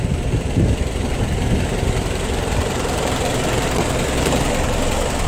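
Flatbed tow truck's engine idling with a steady low rumble that grows louder toward the end, with a sharp click about four seconds in as the cab door handle is pulled.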